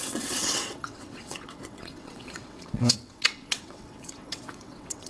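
Close-miked chewing and biting of ice cream, with scattered small wet mouth clicks. There is a short noisy burst at the start and a dull thump about two and a half seconds in.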